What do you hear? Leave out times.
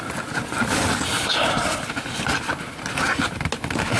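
Fingernails picking and scratching at the sealed flap of a cardboard toy box, with faint scattered scratches, small clicks and rustling of the cardboard.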